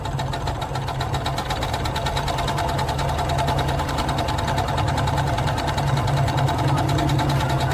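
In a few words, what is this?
steam engine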